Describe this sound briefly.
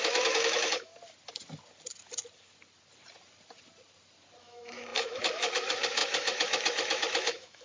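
Singer 500A sewing machine stitching a flat felled seam in two short runs.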